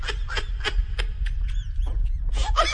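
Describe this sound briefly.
High-pitched giggling and snickering laughter in quick runs of short notes, over a steady low rumble.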